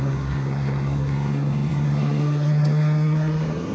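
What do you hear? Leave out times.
Peterbilt 379's diesel engine heard from inside the cab as the truck pulls away and works up through the gears.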